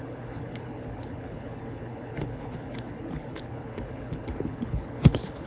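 Scattered light clicks and taps over a low steady room hum, with one sharper, louder click about four and a half seconds in.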